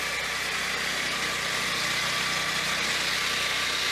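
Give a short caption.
Turbosawmill M12 Warrior swingblade sawmill running, its engine driving the circular blade as it saws through a log.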